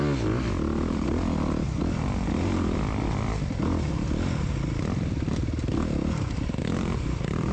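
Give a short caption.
Off-road motorcycle engine running hard, its pitch rising and falling again and again as the throttle is worked on and off, with a noisy rush and clatter over it.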